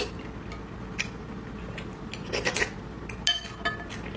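Spoon clinking and scraping against a bowl of boiled eggs in broth: a handful of short, separate clinks, one about three and a half seconds in with a brief ring.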